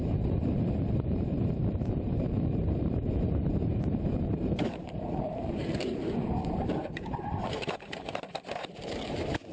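Loud rumbling of a vehicle on the move, then scattered knocks and clatter from about four and a half seconds in, busiest a few seconds later, dying away near the end.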